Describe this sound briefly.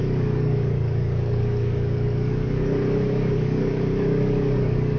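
Polaris RZR side-by-side engine running steadily at cruising speed while driving a dirt trail, its pitch almost unchanged throughout.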